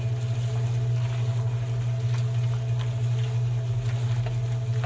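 Small electric motor of a miniature tin-can concrete mixer running steadily, turning its drum, a constant hum with a few light irregular ticks.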